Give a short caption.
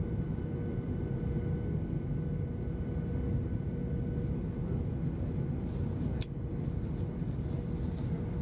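Cabin noise inside an Airbus A310 on final approach: the steady hum and airflow noise of its turbofan engines.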